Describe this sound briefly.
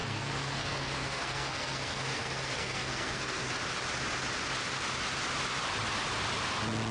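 DJI quadcopter's motors and propellers humming steadily, the pitch stepping up and down a little as the throttle changes.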